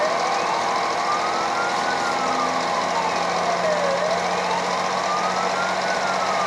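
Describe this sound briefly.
Fire engine siren wailing.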